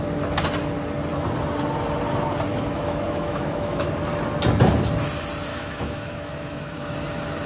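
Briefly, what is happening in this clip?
Steady hum of heavy machinery in a factory hall: two low tones held under a noisy background.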